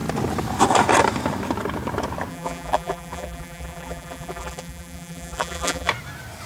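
A few faint clicks and knocks from handling a Stevens 301 single-shot 12-gauge shotgun. A close pair about a second in is loudest, with single clicks near the middle and a pair near the end.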